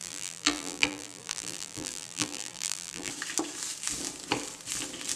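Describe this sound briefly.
Wooden spatula stirring and scraping roasted lentils and freshly added shredded coconut around a hot stainless steel pan.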